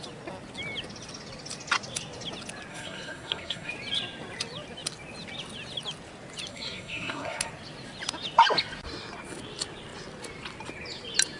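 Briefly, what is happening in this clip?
Eating sounds: wooden chopsticks clicking against a ceramic rice bowl.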